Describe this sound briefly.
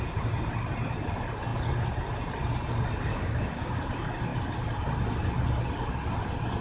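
Brushless electric motor and propeller of an FMS J3 Cub RC plane droning steadily in flight, over a steady low rumble.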